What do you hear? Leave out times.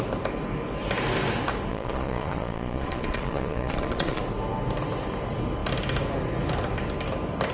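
Rotary speed knob on a Taisite AM110W-O laboratory overhead stirrer being turned.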